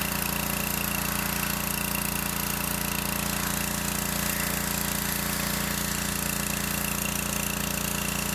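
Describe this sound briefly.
Gas pressure washer's small engine running steadily at a constant pitch while it sprays.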